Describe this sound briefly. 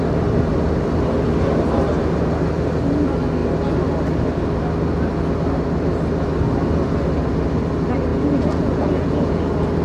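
Fire truck's diesel engine running steadily with the aerial ladder's platform raised, a constant low drone, with indistinct voices over it.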